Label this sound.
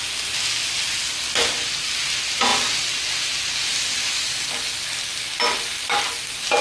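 frying food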